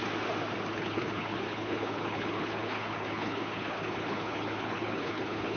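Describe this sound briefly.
Ride-on miniature railway train running along the track: a steady rumble of wheels and drive with a rushing noise, unchanging throughout.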